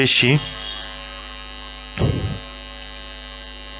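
Steady electrical mains hum with many fixed tones under a man's voice. The voice ends a spoken phrase in the first half-second and makes one brief sound about two seconds in.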